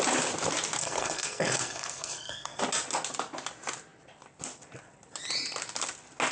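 Packaging wrapping being handled and pulled open by hand: rustling and crinkling with sharp crackles, easing off briefly about four seconds in, then starting again.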